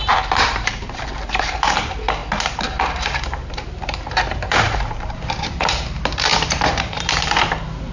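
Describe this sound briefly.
Small plastic toy kitchen pieces being handled: irregular light clicks and rustles, as toy utensils are picked out of their plastic packaging.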